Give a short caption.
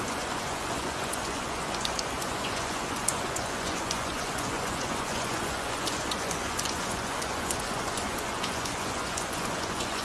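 Gentle rain falling steadily: an even hiss with scattered sharp ticks of individual drops striking.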